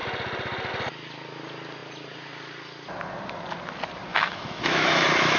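A small motorbike engine idling with a fast, even beat for about a second, then an abrupt cut to quieter roadside sound with a low steady hum. Near the end a louder rush of road noise comes in.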